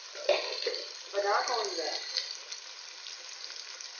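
Chopped onions, tomatoes and green chillies frying in hot oil in a metal pan, a faint steady sizzle, with a short knock of the slotted spoon against the pan about half a second in.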